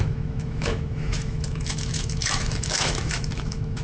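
Plastic foil wrapper of a Panini Hoops basketball card pack being torn open and crinkled: several short crackles, the loudest a pair about two and a half and three seconds in.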